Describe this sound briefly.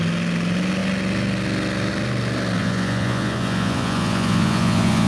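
Magirus Deutz supersport pulling truck's diesel engine running flat out under load as it drags the weight-transfer sled.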